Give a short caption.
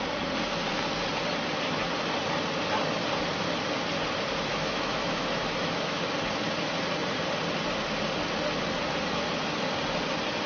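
Dodge Ram ProMaster van engine idling steadily, heard close up at the front of the van, with the A/C switched on but the compressor not engaging.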